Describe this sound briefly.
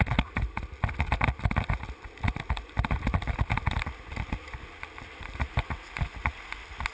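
Wind buffeting the microphone of a camera riding on a street luge at speed downhill, with the wheels rolling over asphalt; a gusty rush with many short knocks and rattles.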